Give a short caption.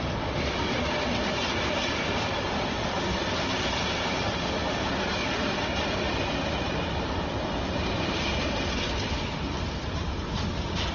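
Container freight train's wagons rolling past at close range: a steady rumble and clatter of steel wheels on the rails.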